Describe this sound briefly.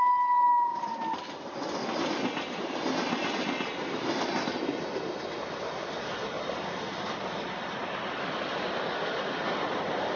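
Renfe UT-440 electric train sounding its horn as it passes at speed: one long low note.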